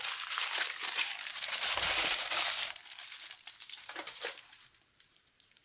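Plastic bubble mailer crinkling loudly as hands handle it for about three seconds, then quieter crinkles and a few light taps that fade out about four and a half seconds in.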